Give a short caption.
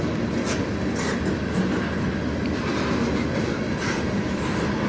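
A freight train's tank cars and covered hoppers rolling past at speed: a loud, steady rumble of steel wheels on rail, with clickety-clack and scattered sharp clicks as the wheels cross the rail joints.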